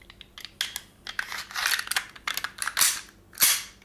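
Slide of a WE Glock 19 gas-blowback airsoft pistol being fitted onto its frame. Small clicks and scraping as it slides along the rails, then two sharp clacks about three and three and a half seconds in. The guide rod is not aligned, so the slide is not seating properly, a common snag on reassembly.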